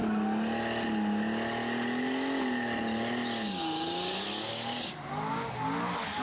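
Greddy twin-turbo Nissan 350Z V6 doing a burnout on slicks: the engine held at steady high revs while the rear tyres spin and squeal for about five seconds. Then the tyre noise stops and the engine revs up in a few short rises as the car rolls forward.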